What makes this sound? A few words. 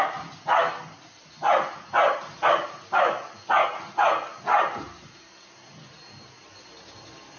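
dog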